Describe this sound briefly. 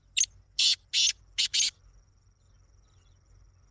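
Caged francolin (teetar) calling.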